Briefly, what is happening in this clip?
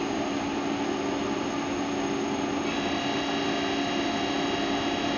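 Bombardier TRAXX (Class 185) electric locomotive standing with its auxiliaries running: a steady electrical hum with a pulsing drone from the cooling blowers.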